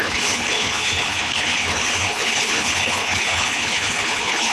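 Chopped onion, garlic and green chilli frying in oil in a kadhai, a steady sizzle, with a steel spoon stirring and clinking against the pan twice.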